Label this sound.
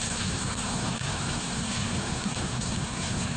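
campfire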